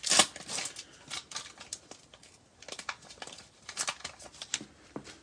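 Foil wrapper of a baseball card pack being torn open and crinkled by gloved hands: a run of sharp crackles and rustles, loudest about half a second in.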